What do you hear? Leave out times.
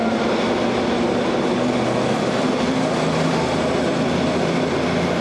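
FS E 646 electric locomotive pulling away with its train of FS type 1959 coaches.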